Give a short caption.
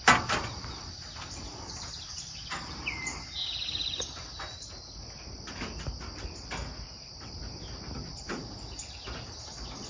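Steady, high-pitched chorus of insects in a summer yard.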